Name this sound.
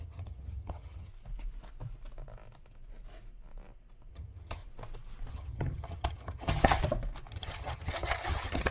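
card pack wrapper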